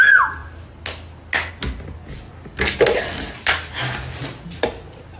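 Several sharp taps and clicks at irregular intervals in a small room, with a short squeak that rises and falls just after the start.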